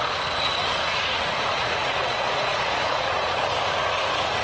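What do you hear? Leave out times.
An Airbus ACH145 (H145 D3) five-bladed helicopter, its twin turboshaft engines running and the rotor turning on the ground: a steady turbine whine with a strong high tone.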